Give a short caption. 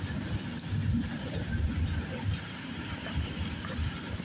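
Thunderstorm rain falling steadily, with wind gusts rumbling at irregular intervals.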